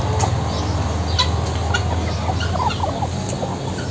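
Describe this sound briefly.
A flock of young chickens clucking and calling, with many short calls scattered throughout.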